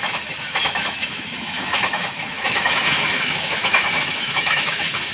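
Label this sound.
train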